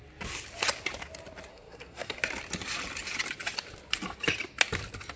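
Small cardboard parts box and bubble-wrapped packages being handled in a cardboard carton: irregular rustling with scattered light knocks and clicks.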